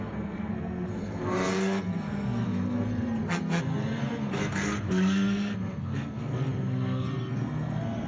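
Several 1500cc banger racing cars' engines revving as they race past, their pitches rising and falling against one another, with a few sharp knocks about three and a half seconds in.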